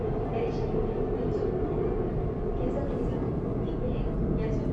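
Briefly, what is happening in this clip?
Inside a Shinbundang Line subway car running between stations: a continuous rumble with a strong steady hum and small scattered rattles.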